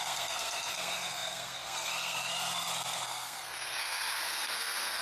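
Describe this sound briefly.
Pneumatic air drill running steadily, with a hissing whir, as it bores holes into the crown of a seized cast piston in a 440 big-block.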